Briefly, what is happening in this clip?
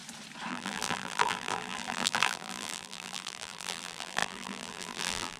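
Dry leaves and twigs crunching and rustling underfoot as someone pushes through dense brush, with scattered sharp cracks of snapping twigs and branches.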